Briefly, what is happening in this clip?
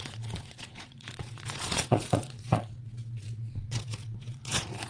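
Thin plastic wrapping on a DVD case crinkling and tearing as it is pulled off by hand, with scattered sharp clicks and taps from the case.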